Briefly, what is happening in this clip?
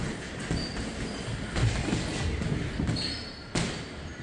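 Boxing sparring: feet shuffling and thudding on the ring floor while gloved punches land.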